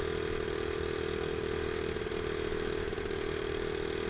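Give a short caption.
Small Honda dirt bike's single-cylinder four-stroke engine running under way, held at a steady pitch with no revving up or down.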